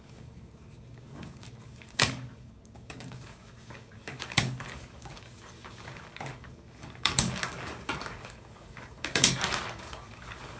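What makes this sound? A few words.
shower curtain rings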